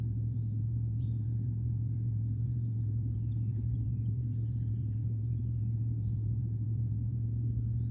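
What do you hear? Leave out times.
Steady low hum with a rumble beneath it, with faint short high-pitched chirps scattered throughout.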